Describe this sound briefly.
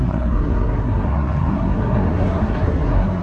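Volvo B7TL double-decker bus under way, heard from the upper deck: its Volvo D7C six-cylinder diesel runs loudly with the whine known to enthusiasts as a 'hoover'. The steady whine shifts in pitch several times as the bus changes speed and gear.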